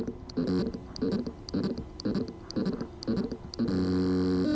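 Spindle motor of a 6 TB WD 3.5-inch hard drive humming in short pitched pulses about twice a second, then two longer steady hums near the end. It is the sound of loose motor contacts: the motor can spin but cannot reach full speed.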